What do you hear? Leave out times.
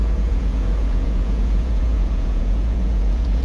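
Diesel engine of a long-reach Cat excavator on a marsh buggy running steadily under load as its boom and bucket work in the water, with a deep continuous rumble.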